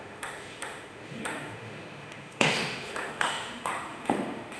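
Table tennis ball being struck: a string of sharp pings off bat and table, a few softer ones first, then louder, quicker hits about half a second apart from about halfway, as in a rally.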